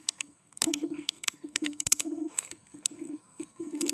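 Thin plastic bottle crackling and creaking as a hand presses and twists it down inside a ridged plastic mould, in a quick, irregular run of clicks.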